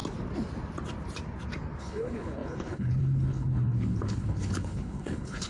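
Tennis ball struck by racquets in a doubles rally: sharp hits, one early and the loudest about four and a half seconds in. Faint voices and a low hum that swells in the middle sit behind them.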